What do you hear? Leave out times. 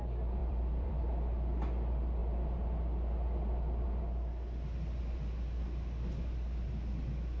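Steady low rumble of an elevated rail car, heard from inside as it rides along.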